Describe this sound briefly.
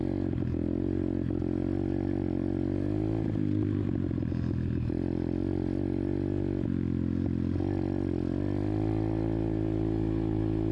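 Pit bike's small single-cylinder engine running under load while ridden, its pitch rising and falling over and over as the throttle is opened and closed.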